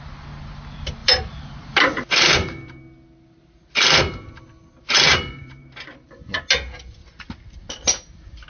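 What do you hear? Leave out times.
Ratchet wrench and socket tightening the 19 mm bolt of a truck's adjustable track bar: irregular metallic clicks and clanks.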